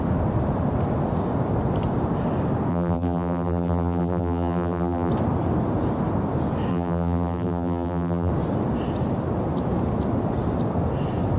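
Steady low outdoor background rumble, with a few faint short high chirps in the second half.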